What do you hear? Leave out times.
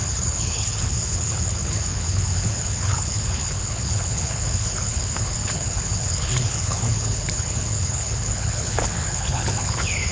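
A steady, high-pitched chorus of insects such as crickets or cicadas over a continuous low rumble.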